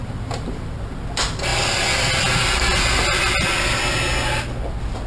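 Ducati 1199 Panigale S switched on: a sharp click, then about three seconds of steady electric whirring from the fuel pump priming at key-on.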